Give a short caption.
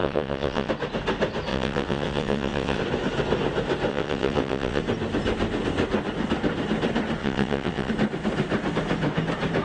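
A vintage train passing: a small steam tank locomotive and its old carriages rolling by, with wheels clattering rhythmically over the rail joints.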